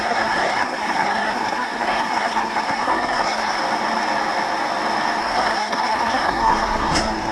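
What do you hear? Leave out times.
Metal lathe running while a boring bar cuts inside a cast iron cylinder bore.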